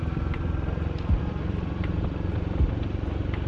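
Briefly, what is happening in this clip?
Royal Enfield Hunter 350's single-cylinder engine running at a steady cruise, with wind and road noise.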